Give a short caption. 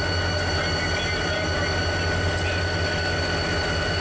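CSX freight train's diesel locomotives running close by: a loud, steady low drone with constant high whining tones over it.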